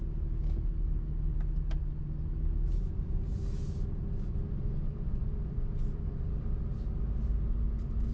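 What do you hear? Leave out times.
Cabin noise of a pickup truck driving slowly on a wet dirt road: a steady low engine hum and tyre rumble, with the engine's pitch drifting slightly, and scattered short ticks.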